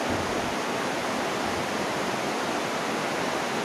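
A steady, even hiss of background noise, with no distinct strokes, knocks or tones standing out.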